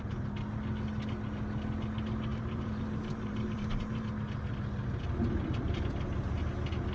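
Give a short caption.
Renault farm tractor's diesel engine running steadily, heard from inside its cab.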